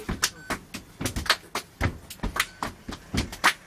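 A rhythm group's percussive beat: sharp hits and deep kick-like thumps at about two to three a second, in a steady groove.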